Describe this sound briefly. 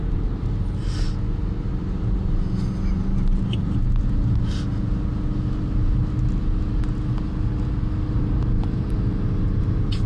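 Tuned VW Golf TDI turbodiesel engine pulling hard under load, heard from inside the cabin over tyre and road noise.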